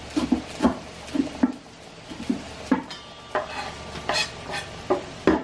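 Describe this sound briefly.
Kitchen knife chopping green onions on a wooden cutting board.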